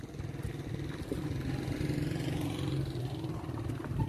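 A motor vehicle engine running steadily, with a short knock just after the start.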